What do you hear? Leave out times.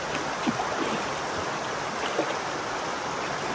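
Splashing in shallow muddy water as a person wades and sweeps a bamboo scoop net and hands through it, in irregular bursts.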